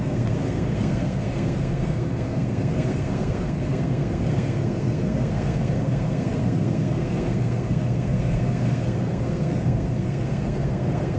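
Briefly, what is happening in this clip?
Steady low drone of a car's engine and tyres heard inside the cabin while driving on a highway.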